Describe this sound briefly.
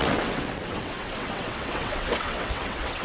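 Ocean surf.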